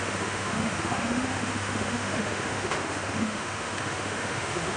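Shallow river rushing over rocks: a steady wash of water noise.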